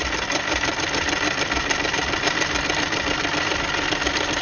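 Chaika 144A sewing machine running at a steady speed, sewing a pattern stitch at maximum zigzag width, its needle and feed mechanism clattering with a fast even rhythm.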